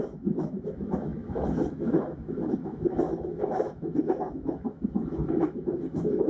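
Passenger train carriage running along the track, heard from its rear vestibule: a steady rumble of wheels on rail with a dense, irregular rattle and clatter of the carriage body and gangway fittings.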